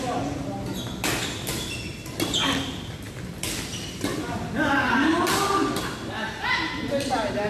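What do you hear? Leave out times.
Badminton rackets striking a shuttlecock in a doubles rally.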